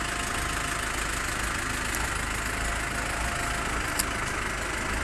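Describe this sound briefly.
Mitsubishi truck's diesel engine idling steadily.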